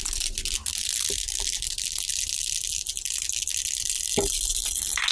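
Aerosol spray can of primer being shaken hard, the mixing ball rattling fast inside it.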